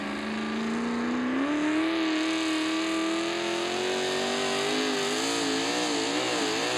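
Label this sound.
pulling tractor engine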